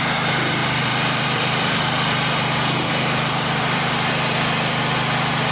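Gasoline generator engine running at a steady speed. It is running slow: its output is about 52 Hz instead of the 60 Hz it should give, so the engine speed needs raising.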